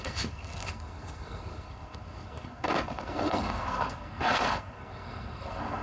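Workbench handling noise as a black plastic tray of glue tubes is lifted off the closed laptop and put away: a sharp knock about two and a half seconds in, then rustling and a short scrape a second and a half later.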